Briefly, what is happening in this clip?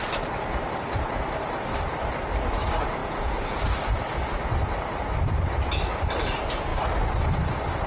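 A heavy recovery truck's diesel engine running steadily, with wind gusting on the microphone and voices in the background.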